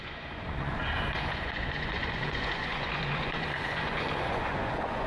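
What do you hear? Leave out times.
Hockey skates scraping and carving on rink ice, mixed with wind rushing over the microphone of a camera worn by a skating player, over a steady low hum.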